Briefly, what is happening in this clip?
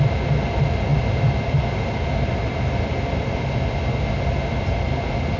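Boeing 737NG simulator's landing-rollout sound.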